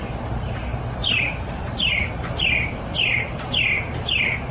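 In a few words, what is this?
mockingbird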